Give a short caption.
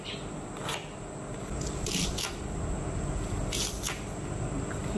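Kitchen knife slicing lemongrass and onion on a plastic cutting board.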